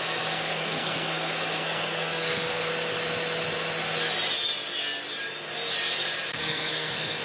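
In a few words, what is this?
power tool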